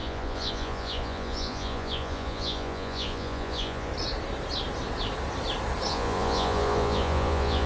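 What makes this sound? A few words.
chirping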